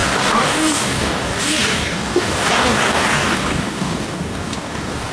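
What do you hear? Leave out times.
Small waves washing and lapping at the shore's edge.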